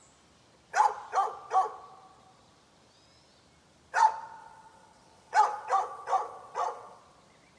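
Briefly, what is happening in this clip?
A dog barking in repeated bouts of one to five quick barks.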